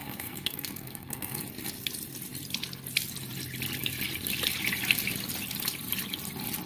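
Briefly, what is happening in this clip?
Dirty water pouring and splashing out of a carpet washer's recovery tank into a stainless steel sink, a steady trickle with many small drips and spatters.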